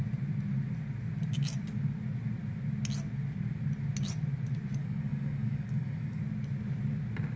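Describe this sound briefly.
Scattered light clicks and taps of a knife blade, metal forceps and a glass test tube as finely chopped apple is scraped into the tube, over a steady low hum of the room.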